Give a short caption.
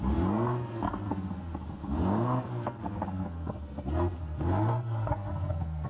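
BMW M235i engine and exhaust being revved while the car stands still: about five short throttle blips, each rising in pitch and falling back to idle.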